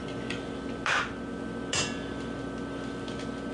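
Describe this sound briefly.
Eggs cracked against the rim of a stainless-steel mixer bowl and broken open.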